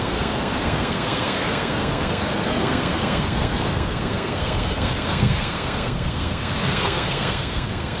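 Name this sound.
ocean waves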